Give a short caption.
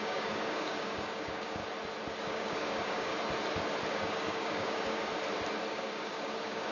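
Vacuum cleaner running steadily with a constant motor whine, dipping slightly in level a couple of times.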